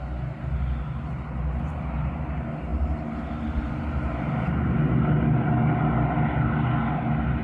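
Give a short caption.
Avro Lancaster bomber's four Rolls-Royce Merlin V12 engines running as it flies in low, growing steadily louder.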